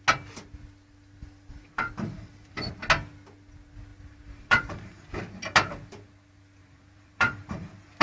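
Starting handle of a Morris Oxford being cranked by hand to turn the engine over. It gives a series of sharp, irregularly spaced metal clicks and clunks as the handle engages and turns.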